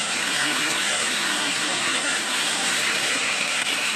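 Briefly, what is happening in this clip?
Flour mill running steadily: a 20 HP electric motor driving a wheat grinder through V-belts. It gives a steady hum with a strong whirring hiss on top that swells and fades slightly.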